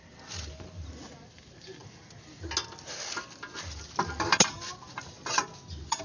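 Metal clinks and scraping as a Mando front brake caliper is handled and slid back over the disc rotor, with several sharp clanks in the second half.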